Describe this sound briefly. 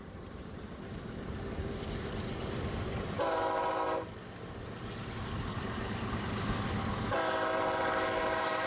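Air horn on the lead diesel locomotive of a BNSF freight train, sounding two long blasts, one short blast and a final long blast: the standard grade-crossing warning. Between blasts the passing locomotives' diesel engines run with steady wheel-on-rail noise.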